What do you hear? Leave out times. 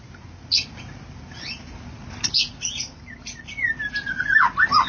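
Kacer Thailand, a caged magpie-robin, singing loudly: varied phrases of falling whistled notes.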